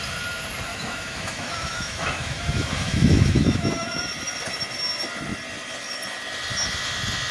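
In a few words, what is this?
steam locomotive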